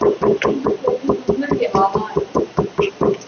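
A stylus tapping on a tablet screen during handwriting: a quick run of sharp taps, about five or six a second, stopping shortly before the end.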